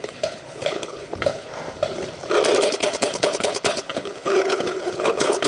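Paintball marker firing: a few scattered shots, then rapid strings of about ten shots a second, with a steady hum under them.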